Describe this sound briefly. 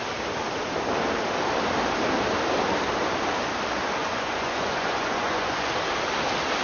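Sea surf.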